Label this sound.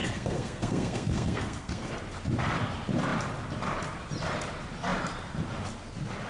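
horse hooves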